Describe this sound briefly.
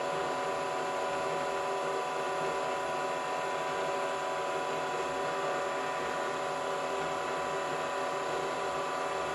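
Vertical milling machine running at a steady spindle speed, a constant hum with several pitched tones from its motor and head, turning an edge finder with no cutting going on.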